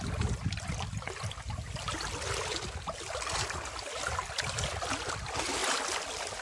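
Wind buffeting the microphone in an uneven low rumble, over water lapping at the jon boat's hull with small irregular splashes and knocks.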